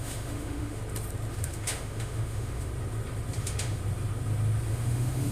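A steady low rumble, with a few short rustles and clicks of a paper sheet being handled.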